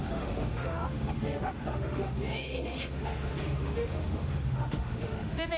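A car engine idling close by, a low steady hum, as the sedan gets ready to pull away, with voices around it and a single sharp click near the end.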